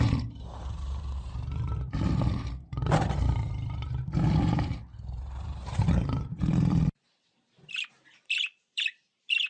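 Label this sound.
frog, lion, budgerigar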